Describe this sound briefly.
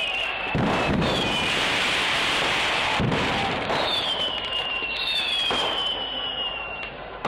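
Fireworks display.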